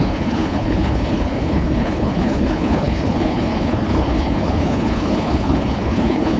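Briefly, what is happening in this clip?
Rail grinding machine working along the track: a steady, unbroken roar of its grinding stones on the rails together with its running machinery. The grinding is taking off the burrs that train wheels leave on the rail heads.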